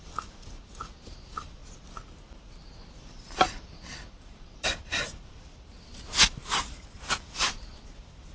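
Large knife working a bamboo tube: a few light ticks, then a run of about seven sharp knocks and scrapes through the second half.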